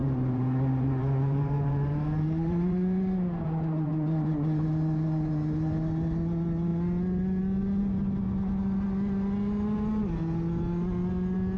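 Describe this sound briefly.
Rotax DD2 kart's 125 cc two-stroke engine at racing speed, heard from on board the kart.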